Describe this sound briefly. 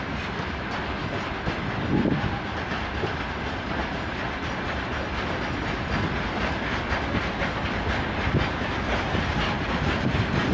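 Freight train wagons rolling past, their wheels clacking and thudding over the rail joints at a steady pace. A thin, steady high whine runs above the rolling noise.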